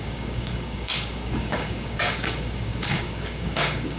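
Sharp little clicks and crackles, about one a second, as brittle pieces of frozen chocolate magic shell are picked off a paper sheet and pressed onto a frosted cupcake.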